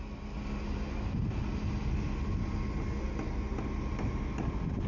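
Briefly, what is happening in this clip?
A steady mechanical hum holding one low pitch, over a continuous low rumble.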